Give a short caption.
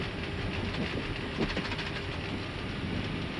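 Steady cockpit noise of an Airbus A319 taxiing on one engine with the APU running: an even rumble and hiss under a faint steady hum.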